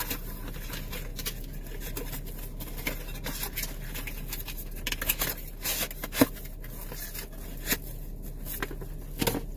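Plastic and cardboard packaging being handled: rustling and scraping with scattered sharp clicks, and a louder rustle near the end.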